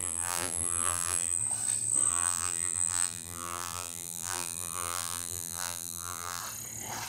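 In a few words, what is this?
footsteps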